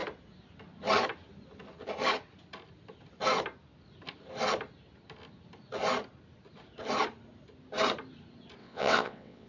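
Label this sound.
saw file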